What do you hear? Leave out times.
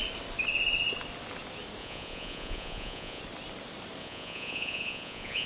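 Dawn insect chorus of crickets and cicadas, a steady high-pitched drone, with a bird calling in bouts of short high notes, some sliding down, several times over.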